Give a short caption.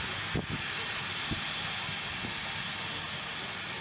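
NER Class H (LNER Y7) 0-4-0 tank locomotive moving off slowly with a steady hiss of steam from its open cylinder drain cocks.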